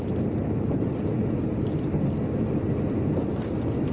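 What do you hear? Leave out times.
Steady running noise heard inside a JNR-built diesel railcar at speed: the diesel engine's drone mixed with wheels running on the rails, with faint scattered ticks from the track.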